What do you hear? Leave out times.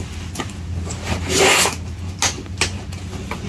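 Cardboard jeans box being handled.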